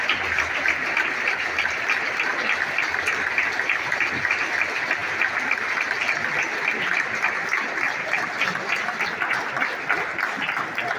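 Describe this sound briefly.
Audience applauding.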